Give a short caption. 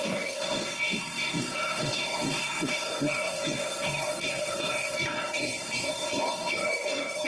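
Steam locomotive at close range: a steady hiss of escaping steam carrying several sustained high tones.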